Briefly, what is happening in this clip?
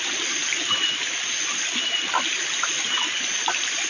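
Steady rush of a flowing stream.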